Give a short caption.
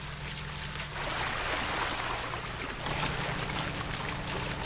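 Water rushing and splashing along a catamaran's hull as the bow pushes through calm sea, over a steady low engine drone.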